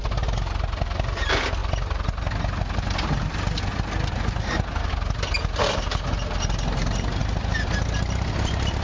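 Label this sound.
tractor engine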